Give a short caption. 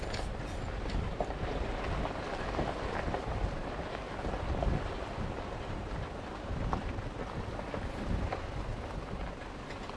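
Wind buffeting the microphone held out of a moving 4x4's window, over the tyre and engine noise of driving on a gravel road.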